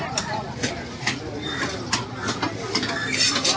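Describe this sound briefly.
A heavy fish-cutting knife chopping through fish on a wooden stump block: sharp knocks at an irregular pace, about ten in all, with people talking in the background.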